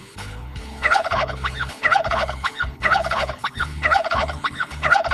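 Turkey gobbling: five rapid, warbling gobbles about a second apart.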